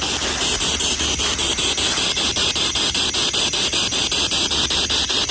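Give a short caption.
Spirit box radio scanner sweeping through stations: a steady hiss of static chopped by rapid, even clicks as it jumps from channel to channel.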